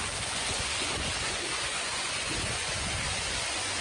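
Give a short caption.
Artificial waterfall pouring and splashing into a shallow pool: a steady rushing hiss of falling water.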